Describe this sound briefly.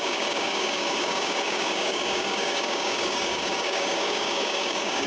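Vacuum cleaner running steadily as its hose and brush attachment suck soot out of an oil boiler, with a few faint knocks of the nozzle against the boiler.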